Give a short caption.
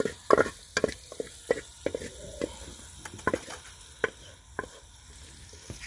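Wooden spoon scraping and knocking against the inside of a metal saucepan in many irregular short strokes, as boiled greens are scraped out into a plastic colander and their cooking water drains off.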